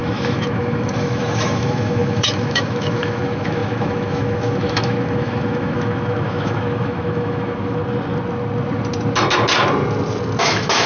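Metal spatula clinking and scraping against pellet-grill grates and a ceramic plate as burger patties are lifted off: a single click about two and a half seconds in, then a loud run of clinks near the end. Under it a steady hiss from the hot grill.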